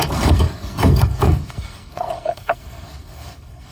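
Plastic RV jack pads being handled and set down on the grass under a pop-up camper's stabilizer jack, with knocks and rustling. The loudest knocks come in the first second and a half, then it quietens.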